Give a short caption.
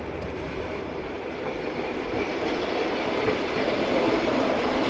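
Retro-style streetcar (Kumamoto City Tram car 101) running past on its rails.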